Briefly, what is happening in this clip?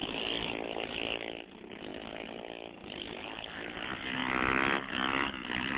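Small mini-ATV quad engines revving, their pitch rising and falling in repeated sweeps as the throttle is worked.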